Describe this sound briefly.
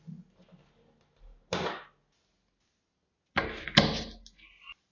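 Small magnetic balls clicking and clattering as they snap together.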